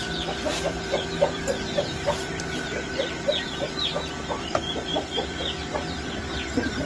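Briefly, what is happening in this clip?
Chicks peeping in many short, falling chirps, with chickens clucking over and over lower down and a steady hum underneath.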